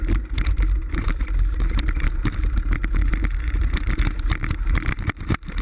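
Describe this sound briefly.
Mountain bike riding over a rocky dirt trail, heard through a handlebar-mounted action camera: loud wind rumble on the microphone with constant small rattles and knocks from the stones.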